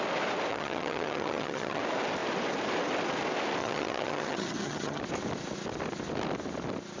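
Wind rushing over the microphone together with the running and road noise of a moving vehicle, a steady loud rush; a deeper rumble comes in about four and a half seconds in.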